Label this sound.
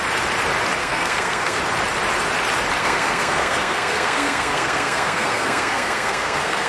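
audience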